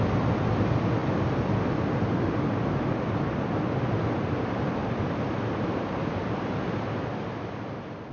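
Steady rushing of ocean surf, an even wash of noise with no distinct breaks, fading out at the very end.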